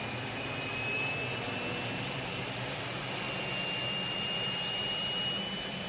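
Jet aircraft engines running at high power for takeoff, a steady roar with a thin whine that slowly rises in pitch.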